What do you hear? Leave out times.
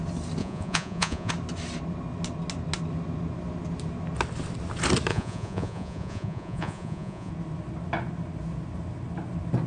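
Stainless steel bowls, sieve and utensils clinking and tapping against each other over a steady kitchen machinery hum.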